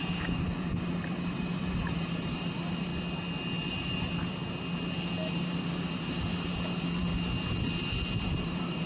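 Dash 8 Q400 turboprop on final approach, its propellers and engines giving a steady low drone with a high-pitched whine above it. Wind rumbles on the microphone underneath.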